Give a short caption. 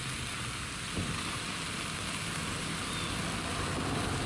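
Meat sizzling on a portable tabletop grill, a steady frying hiss.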